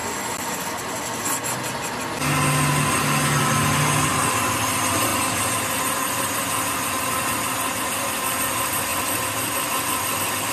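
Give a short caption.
Metal lathe running steadily as its tool bit turns a steel coupling flange, a continuous machine hum with steady whining tones.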